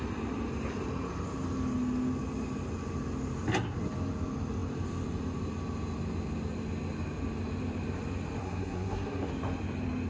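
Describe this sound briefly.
Heavy diesel earthmoving machinery running steadily.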